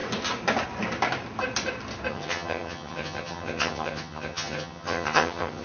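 Handling of a corded telephone while its coiled cord is untangled: scattered light clicks and knocks of plastic.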